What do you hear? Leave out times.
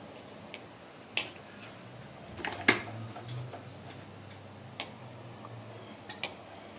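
A few scattered light clicks and knocks of a plastic coffee-capsule holder and capsule being handled and set down on a stone counter.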